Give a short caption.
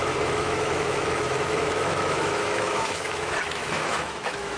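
UAZ 469 off-roader's engine and drivetrain running as it drives slowly over rough grass, heard from inside the vehicle.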